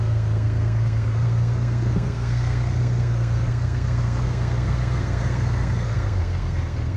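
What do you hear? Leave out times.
Side-by-side utility vehicle's engine running steadily while driving across rough, wet ground, with an even rushing noise over its hum; the engine note dips slightly late on.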